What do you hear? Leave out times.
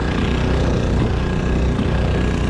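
Cheap 4 HP four-stroke outboard motor running steadily on a kayak, an even mid-pitched engine drone with water splashing. It is held at its top speed yet hardly moves the boat; the owner suspects grass got into it.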